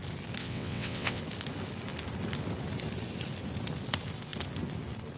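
Wood fire crackling: a steady low rush with many scattered sharp pops.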